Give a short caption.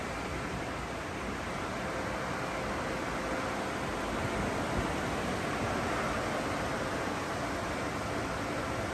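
Sonny's conveyor car wash tunnel running: water spraying onto a car and tunnel equipment giving a loud, steady rushing hiss.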